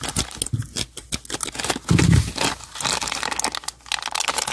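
Crinkling and crackling of a sealed plastic toy bag being squeezed and pulled at, with one louder crackling burst a little after one and a half seconds in.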